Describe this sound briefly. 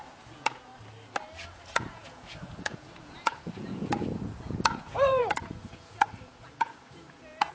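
Pickleball paddles striking a plastic pickleball in a steady volley rally.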